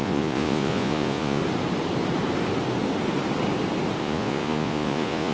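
Steady rush of ocean surf breaking on the shore.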